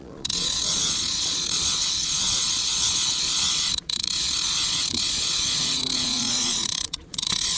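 A large conventional fishing reel being cranked steadily, its gears whirring as line is wound in against a heavy fish. The cranking stops briefly about three and a half seconds in and again twice near the end.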